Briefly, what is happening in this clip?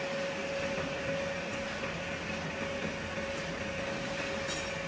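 Drill press running under load, its large twist drill boring into a solid steel shaft.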